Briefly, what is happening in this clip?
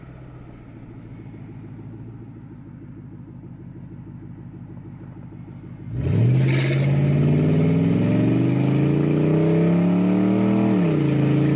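Lexus LS400's 1UZ-FE 4.0-litre V8, with only its primary catalytic converters, heard through an open window.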